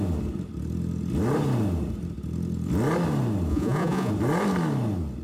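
Honda CB650R inline-four running through a DRIFT XAUST aftermarket full exhaust system, blipped from idle in short throttle blips. Each blip rises and falls in pitch and drops back to idle; there is one at the start, one about a second in, and then three in quick succession.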